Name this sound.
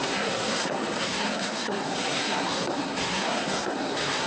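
printing machine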